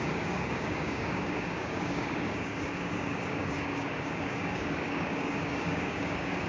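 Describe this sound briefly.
Graphite pencil shading on sketchbook paper: continuous rubbing strokes over a constant hum.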